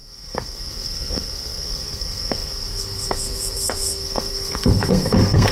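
Night ambience of crickets chirping steadily, fading in from silence, with a few soft thumps near the end.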